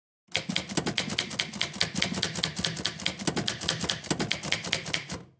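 Typewriter keys striking one after another at an even pace, about five a second, starting just under half a second in and stopping abruptly near the end.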